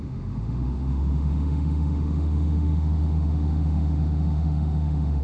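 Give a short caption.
Heavy diesel dump truck engines running with a steady low drone.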